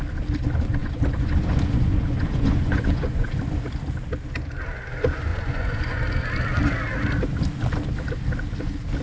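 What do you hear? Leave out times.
Wind buffeting the camera microphone, mixed with knobby tyres rolling over a dirt-and-grass trail and light rattles and knocks from the electric mountain bike as it descends.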